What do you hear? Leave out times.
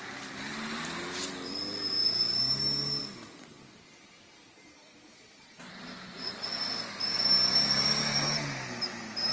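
Daihatsu Feroza's four-cylinder engine revving hard under load in three bursts, its pitch rising and falling, as the 4x4 claws up a muddy trail with its wheels spinning.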